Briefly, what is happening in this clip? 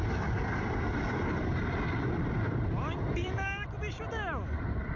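Airbus A330-300 twin turbofan engines at takeoff thrust during the takeoff roll and climb-out, noisy and continuous.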